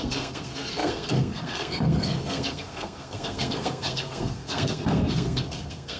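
A thin foam mattress being rolled up and handled on the floor, with rustling of the fabric and several dull thumps as it is pushed and dropped, the heaviest about one and a half seconds in and again near the end.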